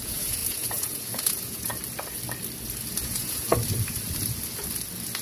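Chopped onions sizzling in hot oil in a frying pan while a wooden spatula stirs them, scraping and knocking against the pan, with one sharper knock near the middle.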